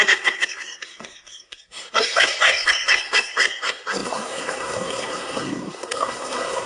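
A quick run of short, high-pitched chirping calls, about five a second, stopping about three and a half seconds in. Then a steady wash of water noise from a swimming pool.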